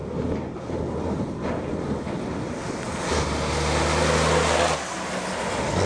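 Rally-raid race truck's diesel engine driving fast along a gravel track and passing close by, with tyre and gravel noise; it is loudest between about three and four and a half seconds in, holding a steady engine note, then drops away.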